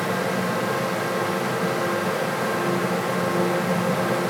Neringos Lighthouse, Lithuania - Lighthouse Window
Recordist: Saso Puckovski. Close to the lighthouse maintenance room window. Random tourists walking around. Recorded with ZOOM H2N Handy Recorder.